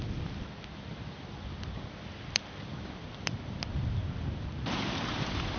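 Burning paddy straw crackling and hissing as it smoulders, with a few sharp pops; the loudest pop comes about two seconds in. The hiss gets louder about four seconds in.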